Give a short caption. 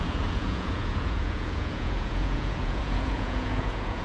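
Street traffic.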